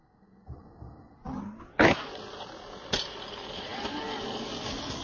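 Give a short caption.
Skateboard trick off a concrete ramp obstacle.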